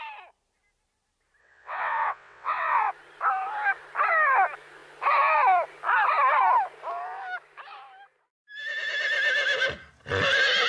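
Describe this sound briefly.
Black-headed gull calling.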